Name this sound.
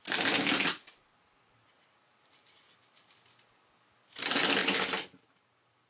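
rubber band gun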